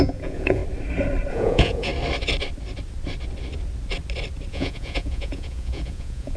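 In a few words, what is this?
rifle handling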